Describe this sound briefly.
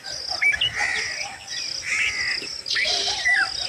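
Red-vented bulbul nestlings begging with repeated short chirps and calls over a steady high-pitched buzz, which comes and goes at even intervals.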